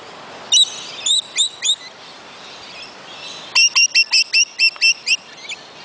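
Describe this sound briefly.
Rainbow lorikeets calling.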